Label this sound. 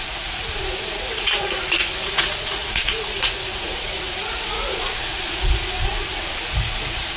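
frying food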